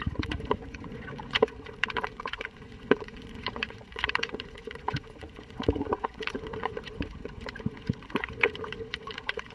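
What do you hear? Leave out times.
Underwater ambience recorded with the camera submerged: water moving against the microphone, overlaid with dense, irregular crackling clicks, and a few low swishes.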